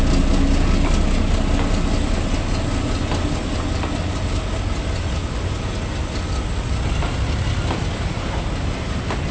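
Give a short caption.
Class 08 diesel shunter's English Electric six-cylinder engine running, growing louder as the locomotive comes close past and fading as its coaches roll by.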